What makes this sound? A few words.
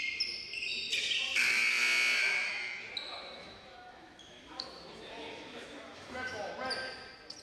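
buzzer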